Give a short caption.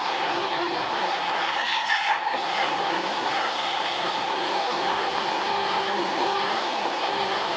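Vacuum cleaner running steadily.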